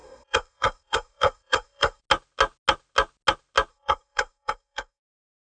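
Steady mechanical ticking, about sixteen even ticks at roughly three a second, that starts shortly in and cuts off suddenly about a second before the end.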